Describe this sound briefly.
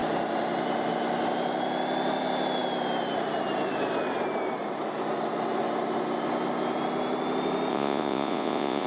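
Radio-controlled MAN 8x8 truck driving under load.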